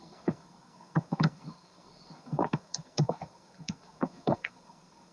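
Irregular clicking at a computer keyboard, about a dozen sharp clicks, some in quick pairs, after a brief rustle at the very start.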